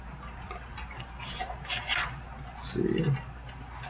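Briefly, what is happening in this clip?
Small items and packaging being handled on a desk: scattered light clicks and taps.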